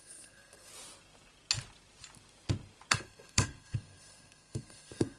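A string of light, sharp taps and clicks as a clear acrylic stamp block and a piece of stamped card are handled and set down on a craft mat, the loudest between one and a half and three and a half seconds in.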